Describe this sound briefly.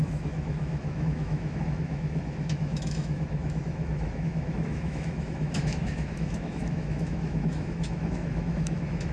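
A moving vehicle running with a steady low hum and rumble, with a few faint clicks or rattles now and then.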